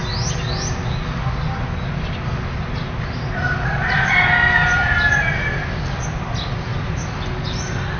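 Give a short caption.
A rooster crowing repeatedly.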